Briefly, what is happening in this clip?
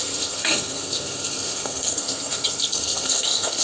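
Chicken pakoras deep-frying in oil in a steel kadai.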